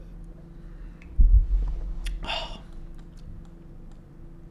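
A man drinking from a glass at a desk: a low thump about a second in as the glass is set down, then a short breathy exhale about a second later.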